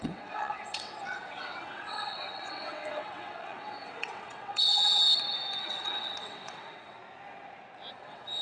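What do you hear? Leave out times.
Busy wrestling hall: a constant murmur of crowd voices.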